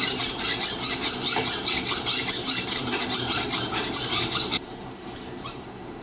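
Flat hand file stroked rapidly back and forth across the steel edge of an antique hatchet head, about three rasping strokes a second. The filing stops abruptly about five seconds in.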